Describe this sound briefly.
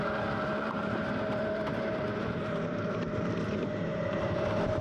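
Snowmobile engine running at a steady pitch.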